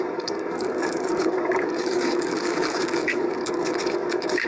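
Plastic gashapon capsule being handled and opened, then the clear plastic bag inside crinkling: many small sharp crackles and clicks over a steady low hum, with one louder click near the end.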